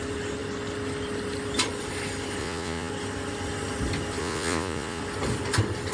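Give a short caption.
Scrapyard material handler running steadily, its engine and hydraulics giving a constant drone with a steady whine. It is lowering a lifting magnet on chains onto scrap sheet metal, and there are several sharp metal clanks and knocks along the way.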